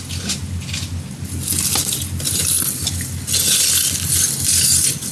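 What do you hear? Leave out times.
Dry grass and twigs rustling and crackling faintly as a small kindling fire is lit and fed by hand, with scattered sharp snaps.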